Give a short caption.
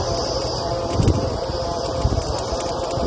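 Truck-mounted borewell drilling rig running with a steady low rumble, broken by irregular gusts of wind buffeting the microphone.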